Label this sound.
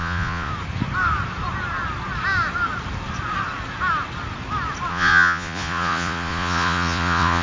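crow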